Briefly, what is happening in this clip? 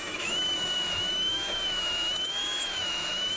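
Cordless drill boring holes for the fridge's mounting screws. A few knocks and clicks come first.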